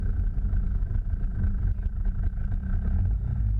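Onboard sound of a two-stroke racing kart engine running steadily, heard muffled as a low rumble with a faint steady whine above it.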